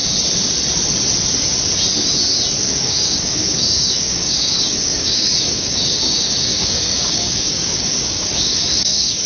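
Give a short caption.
Cicadas chorusing: a steady, high-pitched buzz with a pulsing chirp that comes and goes.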